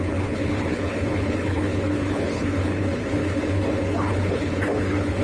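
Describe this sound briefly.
2002 Carrier Infinity 75,000 BTU gas furnace starting up: a click.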